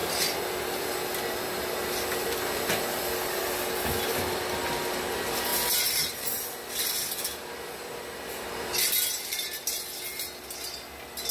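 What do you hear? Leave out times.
Shop vacuum running steadily through the hose of a pole sander.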